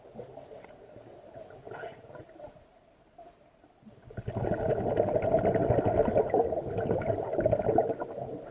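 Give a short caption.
Scuba diver breathing underwater through a regulator.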